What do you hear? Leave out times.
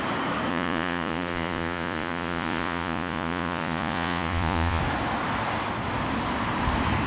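Boeing 777-300ER's GE90-115B jet engines at taxi power, a steady whining roar.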